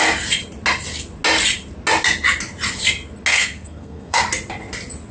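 A metal spoon scraping and clinking against the inside of a steel mixer-grinder jar, knocking thick almond paste out into a steel bowl in a string of irregular short clinks.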